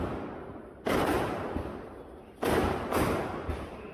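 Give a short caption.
Fireworks display.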